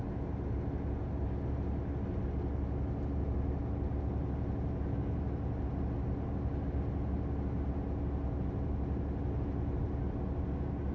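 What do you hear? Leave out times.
Engine and road noise inside a vehicle's cab at highway speed.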